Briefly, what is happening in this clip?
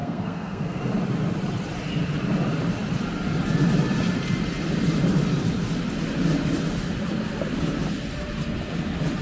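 Electric passenger trains standing at station platforms.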